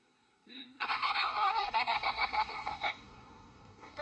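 A baby laughing in long, high-pitched, wavering peals from about a second in until about three seconds, then a short laugh again near the end.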